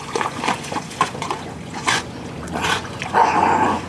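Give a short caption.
A dog giving short, excited whining cries while swimming, with light splashing of water.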